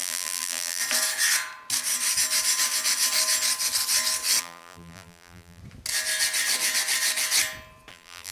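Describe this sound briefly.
Steel wire brush scrubbing slag off a fresh flux-core weld bead in long runs of rapid strokes, with brief pauses between runs.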